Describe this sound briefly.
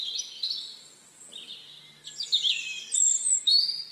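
Songbirds singing.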